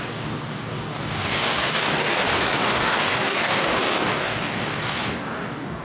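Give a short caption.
Plastic sack being handled and twisted, its crinkling rustle swelling and fading in four long waves.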